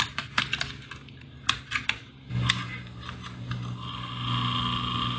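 A battery and wires being handled give a run of sharp clicks and taps. About two seconds in, the AIWA TP-31's small DC drive motor starts running on the new battery connection with a steady hum. A higher steady whine joins it about a second and a half later.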